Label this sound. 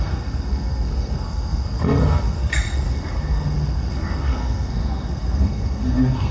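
bird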